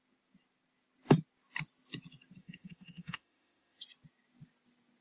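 Computer mouse and keyboard clicks: two sharp clicks about a second in, then a quick run of about ten light clicks, and a few more scattered clicks near the end.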